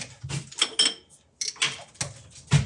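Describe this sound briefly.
Metal tools and lathe parts being handled: a long run of clinks and knocks.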